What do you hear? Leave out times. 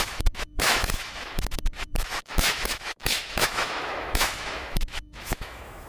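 Five-bang firecrackers going off.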